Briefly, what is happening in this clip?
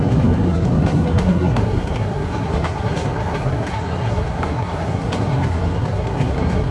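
Narrow-gauge diesel train running along the track, heard on board.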